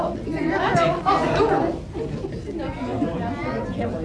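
Indistinct chatter: several voices talking at once in a room, loudest in the middle.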